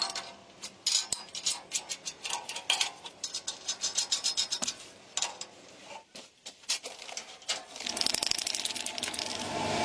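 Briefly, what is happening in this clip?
Clicking and rattling of small hard parts.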